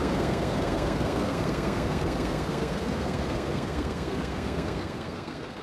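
Three radial engines of a Junkers Ju 52 trimotor running on the ground with propellers turning, a dense steady rumble that fades over the last two seconds.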